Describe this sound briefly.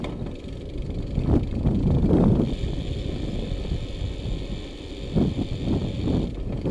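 Wind buffeting a bicycle-mounted camera's microphone while riding on asphalt, with tyre rumble underneath, swelling and easing unevenly. A couple of light clicks from bumps.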